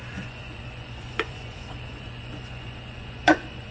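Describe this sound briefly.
Hand handling at a lever espresso machine.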